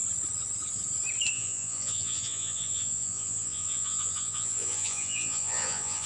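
Steady high-pitched insect drone, with a few short chirps around one and a half seconds in and again near five seconds.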